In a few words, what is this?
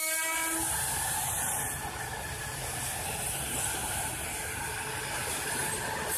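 locomotive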